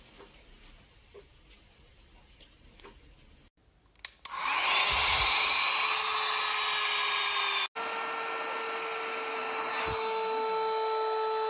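Portable mini 2-in-1 handheld vacuum cleaner: faint handling and a couple of switch clicks, then its small motor spins up with a rising whine about four and a half seconds in and runs steadily with a loud rush of air. After a sudden cut near eight seconds it is heard running again, a steady whine over the airflow.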